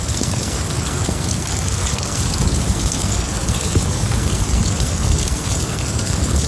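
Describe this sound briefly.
Heavy rain falling and streaming off a roof edge: a steady hiss dotted with many small drop ticks, over a low rumble.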